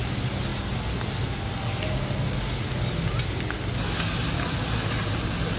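Wagyu beef sizzling on a teppanyaki iron griddle, a steady hiss over a low hum, with a few light clicks.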